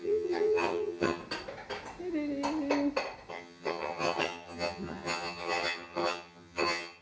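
Dog treats rattling in a hard plastic jar as it is shaken, a string of sharp clattering rattles, with a few short low-pitched vocal sounds in the first half.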